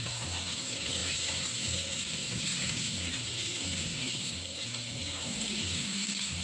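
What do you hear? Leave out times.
Sliced onions and green chillies sizzling steadily in hot oil in a nonstick frying pan, stirred with a wooden spoon, with small scrapes and clicks of the spoon.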